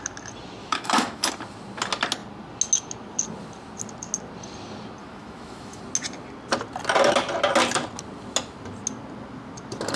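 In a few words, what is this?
sockets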